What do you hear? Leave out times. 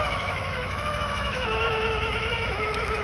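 Electric motor and gear whine of an RC Ford Bronco crawler working over dirt, its pitch rising and falling with the throttle.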